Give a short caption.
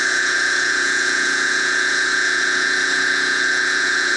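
A 3100 PSI pressure washer running steadily, its zero-tip straight stream jetting into soil to cut a trench.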